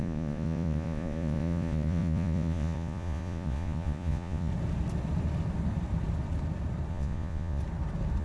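2014 Ford F-150 Tremor's twin-turbo 3.5-litre EcoBoost V6 at full throttle, heard from inside the cab: its note drops as the automatic transmission upshifts, holds steady for a few seconds, then fades as the throttle comes off. Steady low road and tyre rumble remains.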